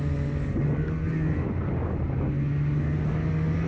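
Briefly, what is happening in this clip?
Snowmobile engine running under the rider at changing throttle, its pitch stepping up and down as it crosses packed snow.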